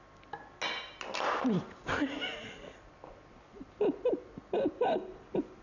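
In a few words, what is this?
laughter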